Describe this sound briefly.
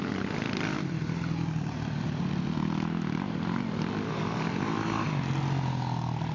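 Quad bike engines racing on the track, revving continuously with the pitch stepping up and down as the riders accelerate and change gear.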